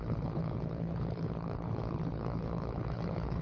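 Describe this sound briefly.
Helicopter turbine engines and rotor running steadily close by, a loud unbroken aircraft drone with a strong low hum and rushing wind.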